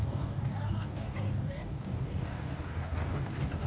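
Jeep engine running steadily at low speed over a rough, rocky track, heard from on board the jeep.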